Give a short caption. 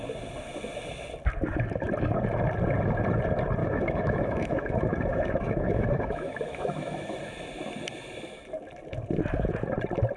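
Scuba diver breathing underwater through a regulator.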